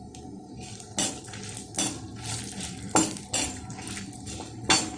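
A metal spoon stirring dal in a kadai, scraping and knocking against the pan with a few sharp clinks about a second apart, as chana dal and urad dal are roasted in a little oil.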